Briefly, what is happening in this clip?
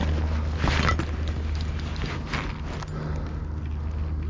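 A few crunching footsteps on creek-bank gravel over a steady low hum.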